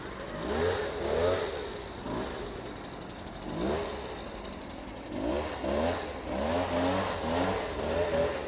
Solingen, Deutschland - Laubbläser / Leaf blower
Ein Mitarbeiter der Stadtreinigung säubert die Bushaltestelle mit einem Laubbläser. / An employee of the city cleaning cleans the bus stop with a leaf blower.
Solingen, Germany, 22 September